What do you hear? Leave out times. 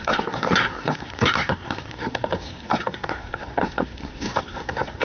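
Knives and a cleaver chopping vegetables on a wooden chopping block: rapid, irregular sharp knocks.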